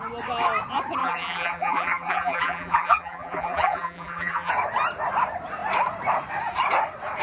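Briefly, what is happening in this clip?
Many caged dogs barking and yipping at once, a continuous din of overlapping barks that never lets up.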